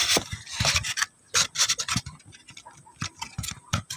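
Homemade fish stunner being tested, its contact points ('platino') firing in irregular sharp crackles and snaps. It is running, but only weakly.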